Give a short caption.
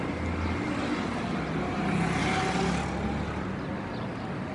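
Road traffic: cars driving past in a steady hum.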